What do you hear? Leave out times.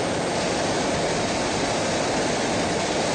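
Steady, loud rush of a mountain stream's water flowing over rocks.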